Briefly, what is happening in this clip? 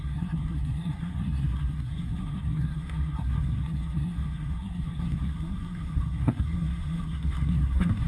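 Ultralight trike's pusher engine running steadily at idle while the trike taxis over grass.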